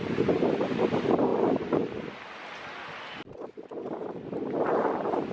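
Wind buffeting the camera microphone in irregular gusts, dipping briefly about three seconds in.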